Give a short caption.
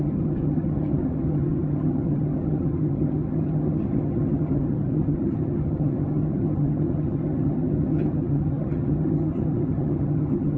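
Steady cabin noise of a Boeing 737-800 in flight: deep, even engine and airflow noise that holds unchanged throughout.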